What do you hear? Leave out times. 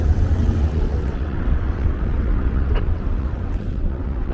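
Street traffic: a steady rumble of passing cars.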